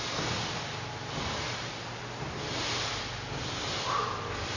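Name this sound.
breathing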